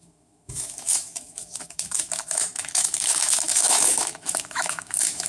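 Foil booster-pack wrappers crinkling in the hands: a dense run of quick crackles that starts about a second in and grows louder in the middle.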